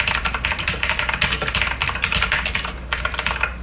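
Fast typing on a computer keyboard: a dense run of keystrokes that stops shortly before the end.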